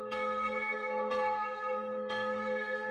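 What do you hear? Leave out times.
A single bronze church bell with the strike note A-flat, cast in 2006 by Rudolf Perner, swing-ringing.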